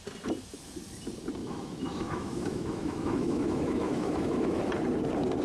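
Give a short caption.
Ride-on live steam miniature locomotive getting underway with a loaded train: a quiet steam hiss.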